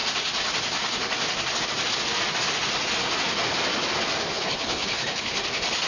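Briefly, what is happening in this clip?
NSW 38 class Pacific steam locomotive running at speed, heard from its footplate: a loud, continuous, rapid rattle of exhaust beats, motion and wheels on rail.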